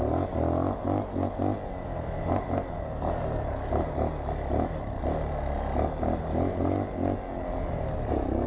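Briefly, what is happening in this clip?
Dual-sport motorcycle engine running under way, its pitch climbing repeatedly as the bike accelerates and dropping back at each gear change.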